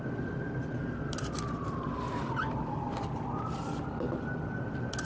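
Emergency-vehicle siren wailing, its pitch sliding slowly up, down and up again. Several quick clicks and one sharp knock a little over three and a half seconds in sound over it.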